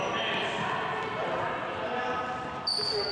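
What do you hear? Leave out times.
Sounds of basketball play on a hardwood gym floor: a ball bouncing, shoes squeaking in several short high-pitched squeals, and indistinct voices of players and onlookers echoing through the large hall.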